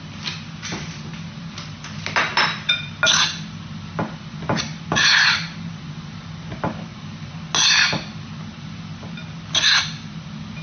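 Metal spoon stirring a flour, grated cheese and potato mixture in a bowl, scraping and clinking against the bowl in short bursts from about two seconds in. A low steady hum runs underneath.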